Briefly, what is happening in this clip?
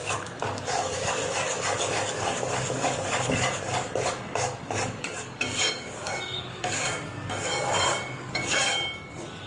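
Flat metal spatula scraping and stirring flour roasted golden in ghee in a metal pan: a continuous rasping made of many quick strokes against the bottom and sides of the pan.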